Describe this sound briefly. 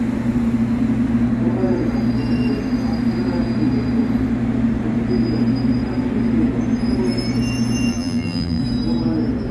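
JR Kyushu 783 series electric train close by at the platform, with a steady low hum from its electrical equipment.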